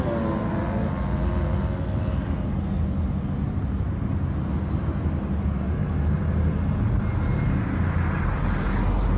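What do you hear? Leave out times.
Street traffic going by, a steady low rumble.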